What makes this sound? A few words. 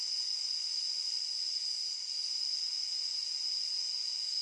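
gas torch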